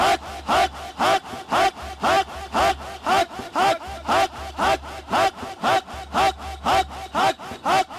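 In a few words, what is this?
chanting crowd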